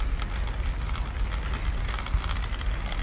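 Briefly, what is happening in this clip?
Steady low rumble and crackling noise of a handheld phone microphone carried on a walk.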